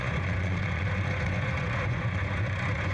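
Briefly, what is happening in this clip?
Racing ride-on lawn mower engines running steadily under power, heard close up from a camera mounted on one of the mowers.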